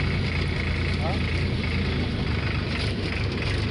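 Farm tractor's diesel engine running steadily.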